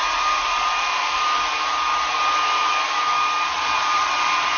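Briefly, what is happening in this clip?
A few light knocks.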